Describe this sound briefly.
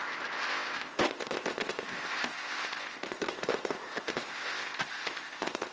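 Fireworks display.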